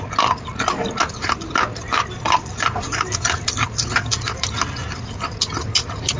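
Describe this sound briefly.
Close-miked biting and chewing of a hard, crunchy food: a string of sharp crunches and clicks.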